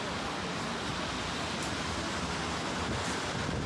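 Wind blowing on a phone's microphone over a steady outdoor hiss, swelling briefly near the end.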